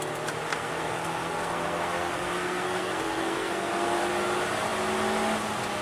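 Suzuki Swift Sport's four-cylinder engine accelerating, heard inside the cabin, its note rising slowly in pitch and growing louder, then breaking off and dropping a little before the end, as at an upshift.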